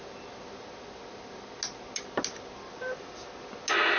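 Sharp clicks of buttons being pressed on a Team SR316D selcall unit: three in quick succession a little under two seconds in, then a faint short beep and one more click. At the very end the squelch of the second CB radio opens with a steady hiss, as the selcall signal wakes it from standby.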